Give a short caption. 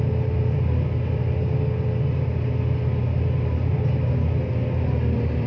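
Diesel engine and hydraulics of a Komatsu excavator working a clamshell grab, a steady low rumble.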